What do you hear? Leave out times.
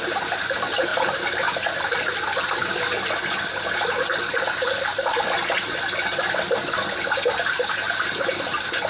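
Small rain waterfall falling steadily into a mini fish pond: a continuous splash and trickle of water with many small, irregular drips.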